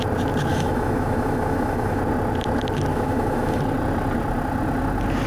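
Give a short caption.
An engine idling steadily, heard through a vehicle's windscreen, with scattered sharp clicks and ticks over the drone.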